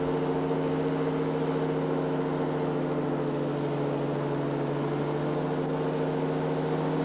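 Powered parachute's engine and propeller running steadily, an even drone that holds one pitch throughout.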